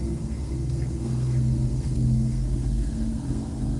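A small plastic smoothie bottle being shaken, heard faintly over a steady low hum with a rumble.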